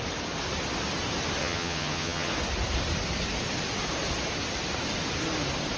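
Steady rushing hiss of water in a rocky gorge, with an uneven low rumble underneath.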